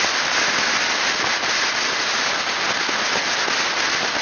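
Steady rushing hiss with fine crackle of wind and road noise picked up by a camera on a motorcycle at highway speed, cutting in abruptly from silence just after the start.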